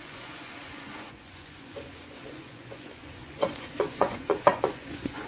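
A quick run of about six light clicks and taps from a plastic-gloved hand setting soaked ladyfinger biscuits into a cake mould, over a faint steady hiss.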